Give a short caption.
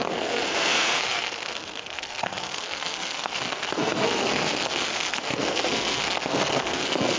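Fireworks display going off.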